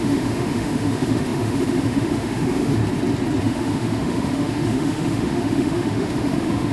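Meat barbecue skewers sizzling steadily on a ridged grill pan, over a steady low hum.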